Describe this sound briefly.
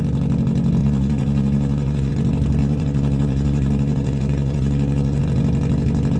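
Toyota 4A-GE twin-cam inline-four idling steadily just after a cold start, heard right at the open tailpipe of a straight-piped exhaust with the muffler deleted. A loud, even exhaust drone with no revving.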